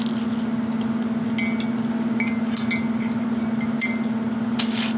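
Several sharp clinks of a metal utensil against crockery, each ringing briefly, the loudest about four seconds in, with soft crunching of toast being bitten and chewed. A steady low hum runs underneath.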